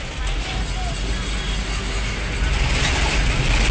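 Bus engine rumbling with road noise, heard from inside the bus cabin up by the driver's seat. It grows louder in the second half.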